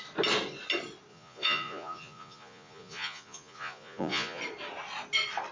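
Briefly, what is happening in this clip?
Metal serving spoon clinking and scraping on china plates while food is served, a string of sharp clinks.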